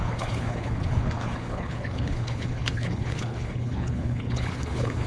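Hooked small fish splashing at the water's surface beside a boat as it is played in on a spinning rod, in light scattered splashes over a steady low hum.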